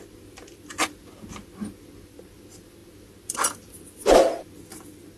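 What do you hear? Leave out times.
Handling noise from a car subwoofer amplifier being held and worked on at the bench.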